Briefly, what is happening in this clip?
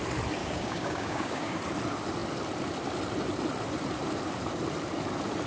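Silty mountain river rushing over a wide gravel bed.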